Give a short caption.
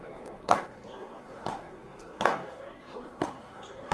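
A rally of road tennis.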